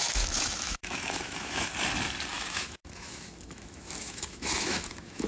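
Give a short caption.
Tissue paper and packaging crinkling and rustling as a luxury handbag is unwrapped, in several bursts, some cut off abruptly.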